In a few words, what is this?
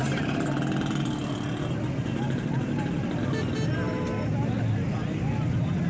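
traffic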